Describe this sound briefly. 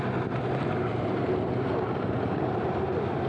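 Racing stand-up jet ski engines running hard across the water in a steady, continuous drone.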